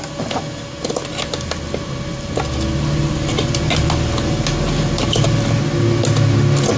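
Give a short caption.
Scattered light clicks and knocks of small objects being handled and moved about.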